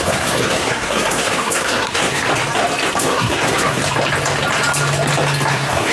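Steady hiss of water with many small patters and crackles through it. A low steady hum joins about three and a half seconds in and stops shortly before the end.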